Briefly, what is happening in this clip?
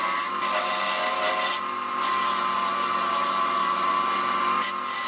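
Wood lathe running with a steady motor whine while a hand-held turning tool cuts a spinning mesquite vase blank, a hissing scrape of shavings that stops briefly a few times as the tool is eased off and put back to the wood.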